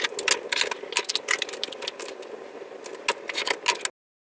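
Light clicks and taps of a steel ruler, a utility knife and a pen being handled and set down on a workbench top, over a faint steady hum. The sound cuts off abruptly about four seconds in.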